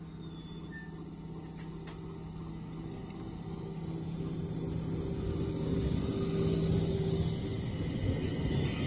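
JR East E721 series electric multiple unit starting away from a station platform: a steady hum at first, then rumble from the wheels and running gear that grows louder as it gathers speed, with a whine from the inverter and traction motors climbing in pitch near the end.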